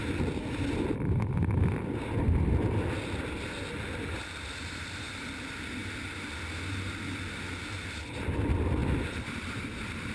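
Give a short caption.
Freefall wind rushing and buffeting over a body-mounted camera's microphone.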